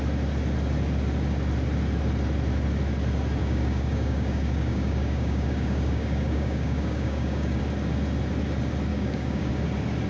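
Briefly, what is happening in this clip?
MAN D2066 turbo-diesel engine of a Neoplan Starliner coach, heard from inside the cabin running at road speed: a steady low drone under tyre and road noise.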